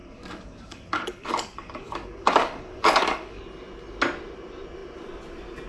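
Loose metal nuts and bolts clinking as hardware is sorted through by hand: a run of sharp metallic clinks, the loudest about two and two and a half seconds in.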